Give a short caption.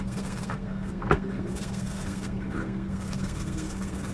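Toothbrush bristles scrubbing small metal speedometer parts, including a small gear, in a tray of cleaning liquid: faint, intermittent brushing with scattered sharp clicks as parts are handled. A steady low hum runs underneath.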